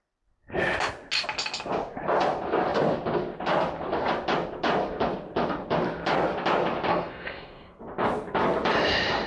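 Irregular clicks, knocks and scrapes of metal parts rattling inside a clothes dryer's sheet-metal cabinet as a screw is worked by hand toward a hole it won't line up with. The knocks begin about half a second in and run in a dense, uneven string.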